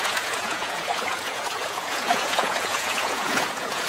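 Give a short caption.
Gently trickling, gurgling water: a steady wash with small gurgles scattered irregularly through it.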